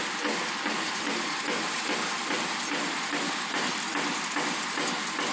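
Punch press stamping metal connectors from coil-fed strip, striking in a steady rhythm of about two and a half strokes a second over the steady running noise of the line.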